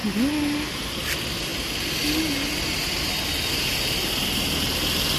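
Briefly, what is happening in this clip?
Steady road traffic noise.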